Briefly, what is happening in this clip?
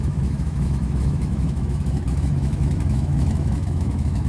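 Pontiac Ventura II's engine idling with a steady low exhaust note as the car rolls slowly along.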